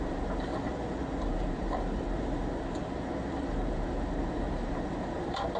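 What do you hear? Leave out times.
Scattered sharp clicks and taps as small parts are fitted by hand onto a pressed-steel Tonka toy front loader, over a steady background hum. There are about six clicks, the loudest one late on.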